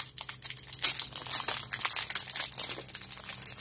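Foil booster-pack wrapper crinkling and tearing as it is pulled open by hand, a dense irregular run of crackles.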